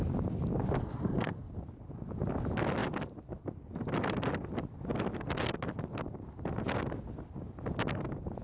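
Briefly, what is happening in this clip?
Wind buffeting a phone's microphone: a loud, rough rumble that swells and drops in gusts, with short crackles throughout.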